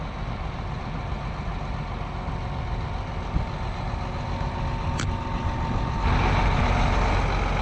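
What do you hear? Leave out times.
John Deere tractor's diesel engine running steadily.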